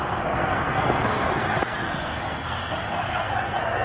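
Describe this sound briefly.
Cricket stadium crowd: a steady din of many voices.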